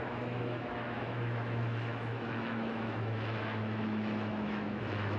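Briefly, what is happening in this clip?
Airliner engine noise.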